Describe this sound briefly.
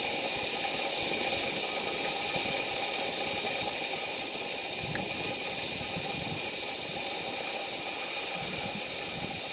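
Backpacking canister gas stove burning steadily under its pot, a continuous hiss as it heats water.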